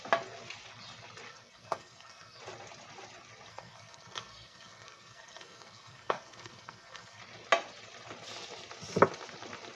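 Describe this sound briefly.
Beef simmering and sizzling in a frying pan with a steady hiss, cooking down to soften. A wooden spatula stirs and knocks against the pan now and then.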